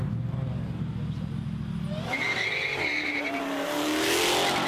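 A car accelerating hard past at close range: a low engine note for the first two seconds, then a high tire squeal and rising roar of tire and exhaust noise that peaks near the end.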